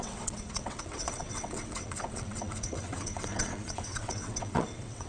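Clutch hub nut being threaded by hand onto the mainshaft of a Honda CRF450, with faint, scattered small metal clicks and ticks.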